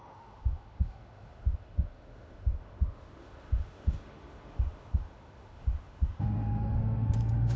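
Slow heartbeat, a double thump about once a second, with a faint falling tone under it. About six and a half seconds in it gives way to the steady low hum of a moving car's cabin.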